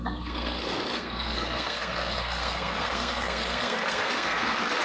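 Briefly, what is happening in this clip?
HO scale model train cars rolling on metal track: a steady rolling noise of wheels on rails with faint ticks over rail joints.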